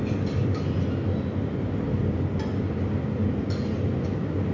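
Steady low background rumble with a few light clinks of small stainless steel cups and plates, several in the first second and more later, as gravy is poured from the cups onto rice.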